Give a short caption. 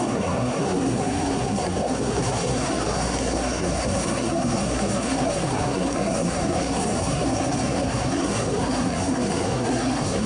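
Loud cab noise of a Mack truck's diesel engine and road rumble at highway speed. A faint engine note climbs slowly.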